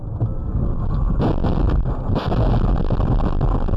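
Road and wind noise inside a car, picked up by its dashcam microphone at expressway speed, as a steady low rumble. Two brief harsher surges come about one and a half and two and a half seconds in, as the car swerves hard to the right.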